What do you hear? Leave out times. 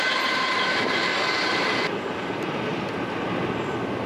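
Freight train of BNSF covered hopper cars rolling past, wheels clattering over the rail joints with a steady rumble.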